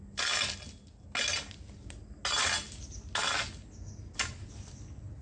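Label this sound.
garden tool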